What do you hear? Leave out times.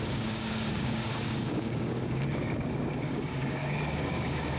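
1968 Ford Mustang fastback's engine running as the car pulls away at low speed, a steady deep note.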